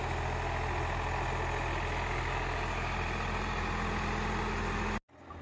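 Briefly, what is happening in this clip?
Sonalika tractor's diesel engine running steadily under load as it pulls a rotary tiller through sandy soil.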